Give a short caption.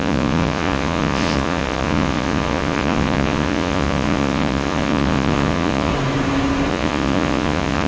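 Class 172 diesel multiple unit running, its diesel engine drone over a steady rumble.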